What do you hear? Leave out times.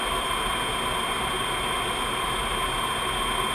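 Steady cockpit noise of a C-5 Galaxy in cruise.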